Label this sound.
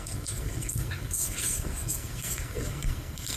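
kitten play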